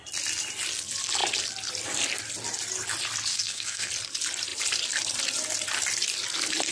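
A thin stream of water pouring onto dry, lumpy soil in a galvanized metal tub, a steady splashing with small crackles as it soaks in. It begins abruptly just after the start.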